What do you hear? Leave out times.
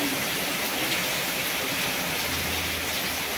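Steady rain falling, an even hiss of downpour.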